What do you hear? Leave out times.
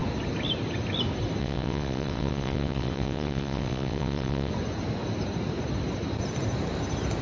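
Countryside ambience: insects keep up a steady high buzz and birds chirp now and then, with a few sharp crackles from a small wood fire burning in a folding camp stove.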